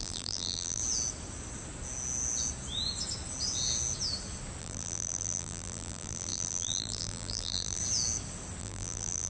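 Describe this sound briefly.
Insects in the forest keeping up a steady high-pitched buzz.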